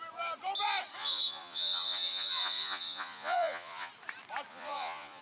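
Referee's whistle blowing at the end of a football play: two short blasts, then one held for about a second and a half, over shouting voices of players and spectators.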